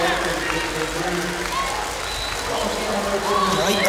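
Indistinct voices over the steady hum of an indoor swimming arena.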